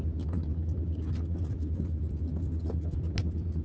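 Light clicks and scrapes of a metal bracket being handled and fitted against a massage chair's frame during assembly, with one sharper click about three and a half seconds in, over a steady low hum.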